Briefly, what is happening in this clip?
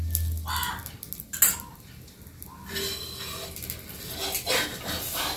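Flat metal spatula scraping and tapping against an iron tawa as a puffed puran poli is pressed and turned.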